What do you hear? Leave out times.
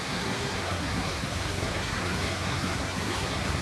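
Large crawler bulldozer's diesel engine running steadily, a low rumble under a constant hiss, with a few faint clicks.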